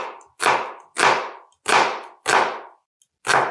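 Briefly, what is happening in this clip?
Kitchen knife chopping red onion on a wooden cutting board: a few light knocks.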